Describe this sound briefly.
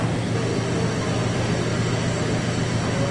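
Liberty ship's triple-expansion reciprocating steam engine running steadily under way, a constant engine-room machinery din with a low hum beneath it.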